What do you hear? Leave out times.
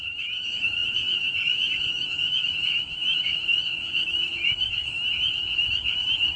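A dense chorus of many frogs calling at once from a marsh: a continuous, high-pitched mass of overlapping calls with no break. It is a breeding chorus of males calling for mates.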